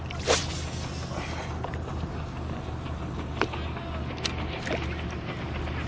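A fishing rod cast swishing through the air about half a second in, followed by a few faint ticks during the retrieve, over a steady low hum.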